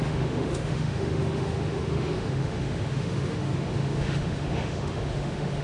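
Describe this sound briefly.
A steady low engine hum, holding one pitch through the whole stretch.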